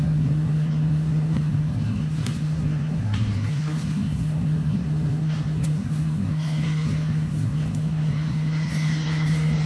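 A steady low mechanical hum holding several fixed pitches, with a few faint, brief rustles over it.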